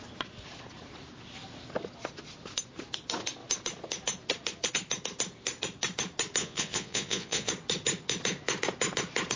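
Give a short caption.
A steel hammer taps a metal ball bearing down onto a wooden post, metal striking metal with a ringing click on each blow.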